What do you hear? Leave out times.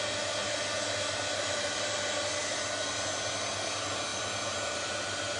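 Handheld heat gun blowing steadily, a constant rushing whir with a steady motor whine, as it fuses a layer of encaustic beeswax to round off its edges.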